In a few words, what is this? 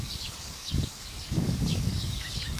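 birds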